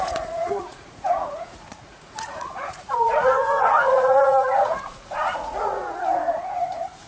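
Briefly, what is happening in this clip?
A pack of hunting dogs baying and howling on a fox's trail, several voices overlapping.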